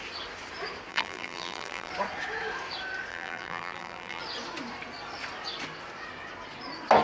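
Knuckles knocking on a wooden front door: several quick raps near the end, after a stretch of low background.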